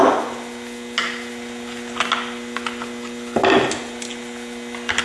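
Light clicks, taps and scraping of a screwdriver and pliers on a small diaphragm air pump's housing as its rubber diaphragm is worked off, with a louder rustle of handling about three and a half seconds in. Under it runs a steady low hum.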